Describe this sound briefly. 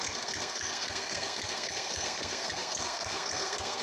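Single-cylinder stationary diesel engine with a heavy flywheel running steadily, each firing stroke giving an even, regular knock.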